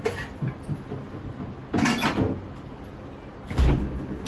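Handling noises on a kitchen counter: a short clatter about two seconds in, then a dull thump and a sharp click near the end.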